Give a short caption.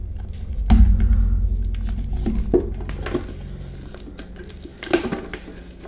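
Plastic shrink-wrap being torn and crinkled off a metal collector's card tin, with a few sharp knocks as the tin is handled.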